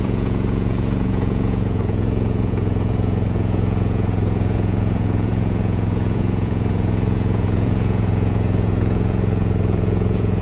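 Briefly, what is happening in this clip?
Tracked walk-behind snowblower's small petrol engine running steadily as the machine is driven along.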